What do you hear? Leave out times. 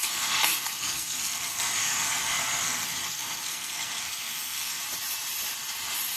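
Oxy-fuel cutting torch hissing steadily as it cuts the steel teeth off a wheel loader bucket, with a few sharp pops and crackles from the molten metal.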